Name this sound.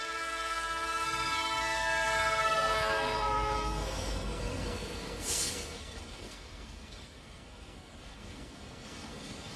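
train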